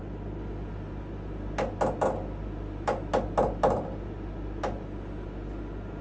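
A wooden-handled hammer taps an aluminium workpiece clamped in a machine vise, eight sharp knocks in all: three quick taps, then four, then a single one. This is the usual way of seating the part down in the vise before the clamp is tightened.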